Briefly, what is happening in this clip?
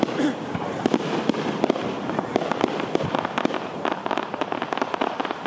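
Aerial fireworks shells bursting overhead in quick succession: a dense run of sharp cracks and bangs.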